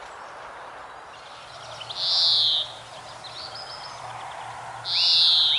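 European greenfinch calling twice, about two and five seconds in, each a drawn-out buzzy wheeze of under a second that falls slightly in pitch, with faint twittering after the first.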